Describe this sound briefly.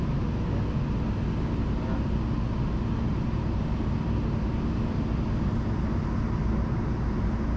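Inside a moving LA Metro A Line light rail car: the steady rumble of the train running along the track, with a thin steady whine above it.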